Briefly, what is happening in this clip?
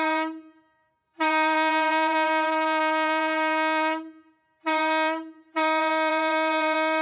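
Single-note locomotive air horn blowing a steady tone.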